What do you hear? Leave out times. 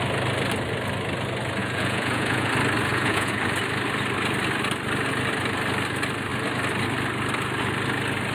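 Diesel engines running steadily.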